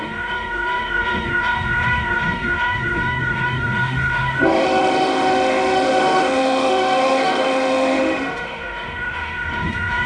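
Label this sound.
train horn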